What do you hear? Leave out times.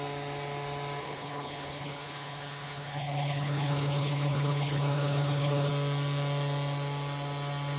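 Two-stroke petrol chainsaw engine running at a steady high speed of about 8,500 rpm under load on a test dynamometer, a steady buzzing tone.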